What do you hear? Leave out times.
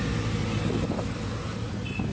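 Auto-rickshaw engine running steadily under way, heard from inside the open passenger cab as a low, even hum mixed with road and traffic noise.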